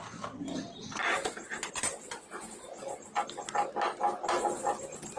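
Butter melting on a hot nonstick tawa, crackling with scattered small pops and ticks, the loudest about a second in, while a steel spoon clinks against the pan and pushes the butter around.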